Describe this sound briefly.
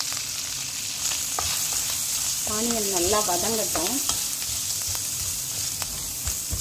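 Butter sizzling steadily in a nonstick pan as a spatula stirs, with sliced onions frying in it later on. A single sharp click sounds a little before the midpoint.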